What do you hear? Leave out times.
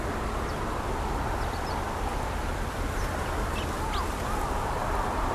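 Birds calling: short arched calls repeated in little runs of two or three, with brief high chirps scattered between them, over a steady rushing background noise.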